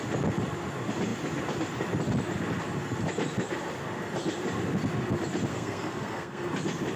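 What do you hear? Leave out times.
Passenger train running at speed across a long rail bridge, heard from aboard through an open door or window: a steady rumble of wheels on rails with frequent, unevenly spaced clicks from the wheels over the rail joints.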